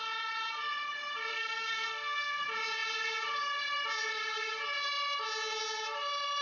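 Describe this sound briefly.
Ambulance two-tone siren (German Martinshorn), alternating steadily between two pitches and growing louder as it approaches.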